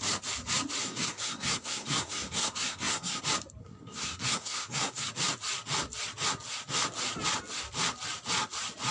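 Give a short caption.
Hand saw cutting through a wooden plank.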